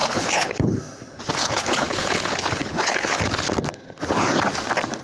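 Hail and heavy rain pounding down: a dense clatter of hailstones striking in a loud rushing wash of rain. It dips briefly a couple of times and eases off near the end.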